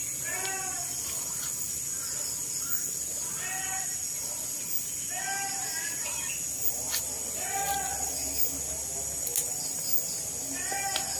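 A goat bleating repeatedly: about half a dozen short, arching bleats a second or more apart, with a single sharp click a little before the end.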